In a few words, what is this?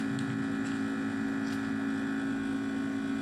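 electrical hum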